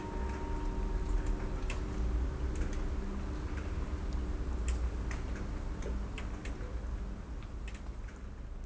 church bells and night ambience at 11pm, Karunova ulica
(Sony PCM D50, DPA4060)